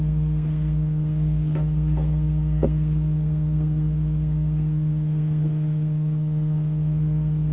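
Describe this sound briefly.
Steady electrical hum with a few fainter overtones above it, over a low rumble.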